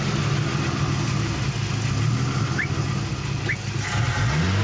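1975 Chevrolet Opala's engine running as the car drives up, rising in pitch a little past four seconds in as it revs, then holding steady.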